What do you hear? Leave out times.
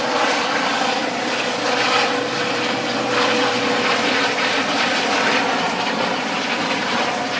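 Eurocopter EC135 helicopter lifting off and climbing away, its turbine engines and rotor running steadily.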